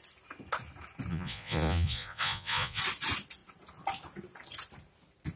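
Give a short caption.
Irregular small clicks, scrapes and knocks of a screwdriver and a wall switch being worked into a plastic electrical box.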